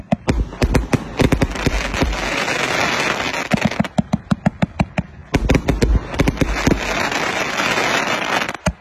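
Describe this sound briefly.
A 520-shot fireworks cake firing shot after shot.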